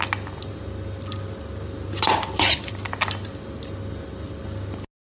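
A steel spoon clinking and scraping against stainless steel bowls as moist salad is spooned out: a few sharp clinks, the loudest two close together about two seconds in, over a faint steady hum. The sound cuts off to dead silence about four and a half seconds in.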